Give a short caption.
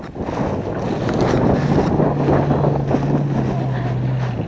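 Off-road 4x4's engine running, a steady low hum that steps up and down in pitch a little, with wind noise on the microphone.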